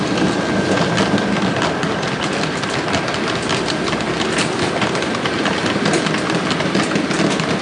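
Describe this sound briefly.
HO scale Märklin model trains running on the layout's track: a steady rolling noise.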